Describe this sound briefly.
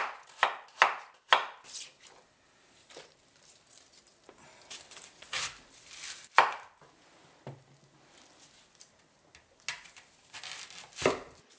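Chef's knife chopping Korean radish on a wooden cutting board.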